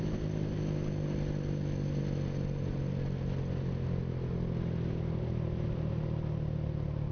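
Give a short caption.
Suzuki Raider 150 Fi's single-cylinder four-stroke engine running under way, heard from the rider's seat. Its pitch sinks slowly.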